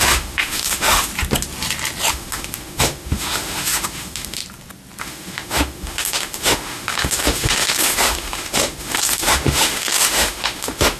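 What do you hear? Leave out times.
Fingers squishing, poking and stretching a thick blue cloud cream slime. It gives a steady run of small, irregular crackles and pops.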